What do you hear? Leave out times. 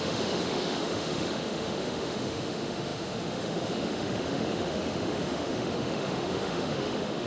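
Steady wash of beach surf with wind on the microphone.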